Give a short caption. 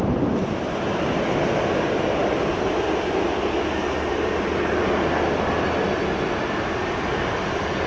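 Jet airliner engines.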